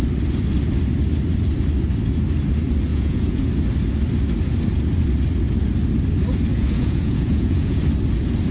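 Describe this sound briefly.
Airliner cabin noise in flight: a loud, steady low rumble.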